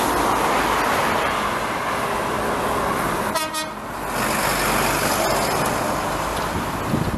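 Heavy road traffic passing close by, a lorry among it, as a steady loud rush. A brief vehicle horn toot sounds about three and a half seconds in.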